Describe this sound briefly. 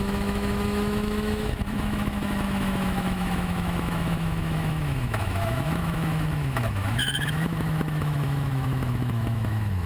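Motorcycle with an aftermarket exhaust, heard on board: it accelerates hard.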